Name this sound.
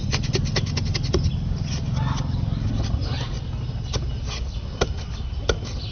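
digging tool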